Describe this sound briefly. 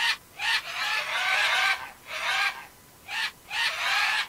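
A flock of birds calling.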